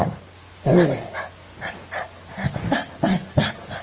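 Small long-haired dog vocalising in play: two longer sounds that bend in pitch at the start and about a second in, then a quick run of short sounds, about three a second, from about halfway through.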